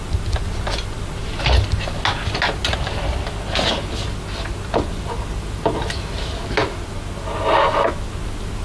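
A scattering of light clicks and taps at irregular intervals, about ten in all, the sharpest about one and a half seconds in and a quick cluster near the end.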